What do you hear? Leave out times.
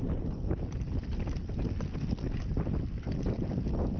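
Banshee Spitfire mountain bike rattling down a rocky dirt trail at speed: a steady rumble of tyres and wind on the microphone, with a constant clatter of chain and frame knocks over small stones and bumps.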